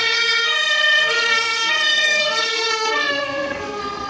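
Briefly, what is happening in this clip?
German two-tone emergency sirens (Martinshorn) on fire and rescue vehicles, stepping back and forth between a high and a low note.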